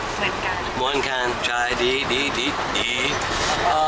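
People talking, partly in Thai, over the steady rumble of a passenger train carriage.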